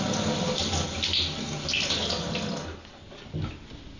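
Kitchen tap running into a sink, a steady rush of water that stops about three seconds in, followed by a brief knock.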